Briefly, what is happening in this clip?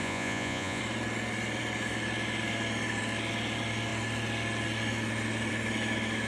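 Diesel engine of a heavy road-construction machine running steadily: a low hum with a thin, steady high whine above it.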